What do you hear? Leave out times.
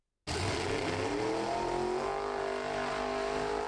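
Drag-racing sedan's engine at full throttle, accelerating down the strip.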